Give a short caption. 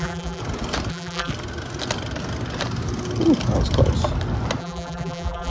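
Bicycle rolling over wet city pavement: a steady low road rumble with scattered clicks and rattles.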